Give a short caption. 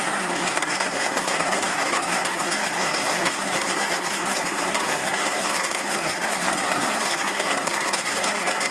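Tractor engine and the old trailed forage harvester it drives running steadily at constant speed, a loud even mechanical din with a steady low hum under it.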